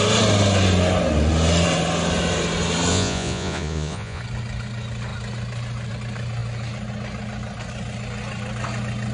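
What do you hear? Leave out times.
Off-road 4x4 jeep's engine revving, its pitch rising and falling as it drives over dirt.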